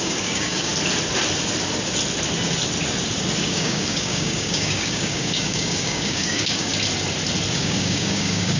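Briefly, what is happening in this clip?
Steady rain from a tropical depression falling on garden foliage, with many scattered louder drips and splashes close by.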